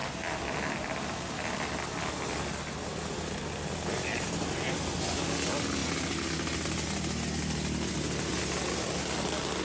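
A pack of small winged 500-class dirt-track race cars running around the oval, their engines loudest about six seconds in as one car passes close by.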